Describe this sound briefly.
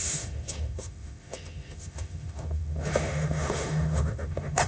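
Paper being folded and creased by hand on a cardboard board, with soft rustling and the sliding rub of fingers pressing down a fold.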